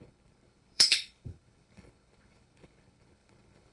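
A training clicker clicked once, a sharp double click of press and release, marking the dog's hold of the dumbbell; about half a second later a dull thump as the dumbbell drops onto the carpet.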